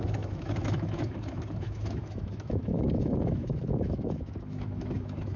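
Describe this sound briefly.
Golf cart driving over gravel and rough, bumpy ground.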